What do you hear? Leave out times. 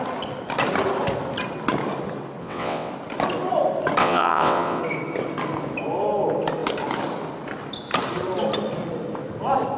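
Badminton rackets striking shuttlecocks in a rapid feeding drill.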